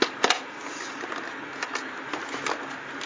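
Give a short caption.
Scattered small clicks and taps of hard plastic parts being handled as a circuit board is seated back in a small plastic instrument case and the case is pressed shut, over a steady background hiss.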